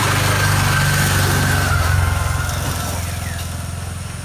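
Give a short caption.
A motor vehicle passing by.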